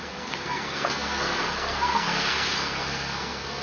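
A motor vehicle passing by, swelling and fading in the middle, over a steady low hum. A single light click comes about a second in.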